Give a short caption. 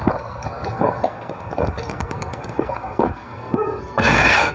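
Close-miked drinking sounds: a man sips from a cup.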